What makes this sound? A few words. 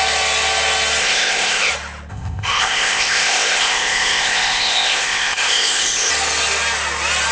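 chainsaw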